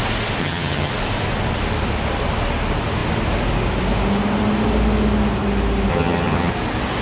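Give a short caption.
Heavy rain falling steadily.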